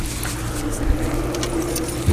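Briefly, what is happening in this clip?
Steady low hum of a boat's motor, with a couple of faint light clicks from a fishing reel being handled.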